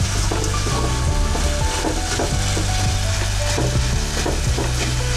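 Chopped elephant yam stems frying in spiced oil in an aluminium kadai, sizzling steadily while a metal spatula stirs them and scrapes the pan with irregular clicks and scrapes.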